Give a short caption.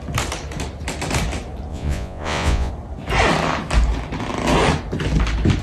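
Light, irregular clicks and scuffs of a small long-haired chihuahua's paws and claws climbing a carpeted dog bed ramp.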